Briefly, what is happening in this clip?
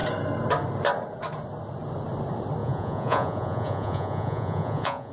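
Metal-on-metal clicks and a short rattle as the fan blade hub is seated on the condenser fan motor shaft and worked with a hand driver.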